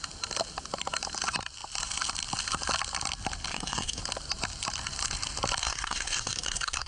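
Hard rain and spray from the falls pelting the action camera and plastic rain ponchos: a dense, irregular patter of sharp taps over a low rumble.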